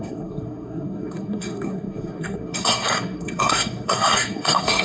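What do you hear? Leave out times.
Metal spoon scraping and clinking on a ceramic plate in three short runs of quick strokes, over a steady low hum.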